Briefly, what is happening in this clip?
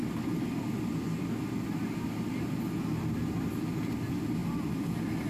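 Steady low rumble inside the cabin of a jet airliner taxiing, its engines running at low power with no build-up to take-off thrust.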